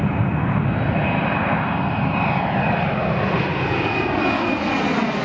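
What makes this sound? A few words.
jet engine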